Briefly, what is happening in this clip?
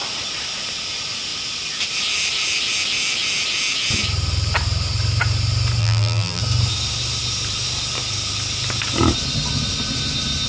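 Insects chirping steadily in the forest.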